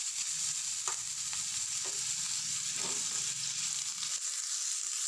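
Cubes of watermelon rind frying in oil in a pan, a steady light sizzle, with a few soft knocks of the spatula as they are stirred. They are being sautéed to cook off their raw smell.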